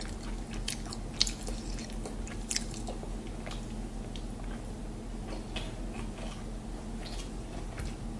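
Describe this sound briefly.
Close-miked sounds of a person eating mutton biryani with rice: chewing with many short wet mouth clicks and smacks, and a few louder clicks here and there. A steady low hum runs underneath.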